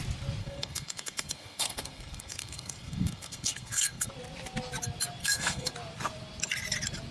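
A metal spoon tapping an eggshell in a quick run of light taps, then the shell cracking open and the egg dropping into a small glass bowl, with the spoon clinking against the glass near the end.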